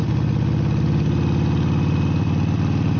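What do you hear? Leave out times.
Motorcycle engine running at a steady cruising speed, its low drone holding an even pitch without revving.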